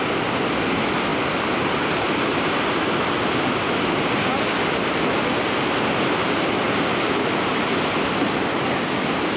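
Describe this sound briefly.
Steady ocean surf: a continuous wash of waves at an even level, with no distinct single crash standing out.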